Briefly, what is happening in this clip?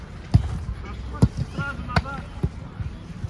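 Footballs being kicked during a training drill: several sharp thuds of boot on ball.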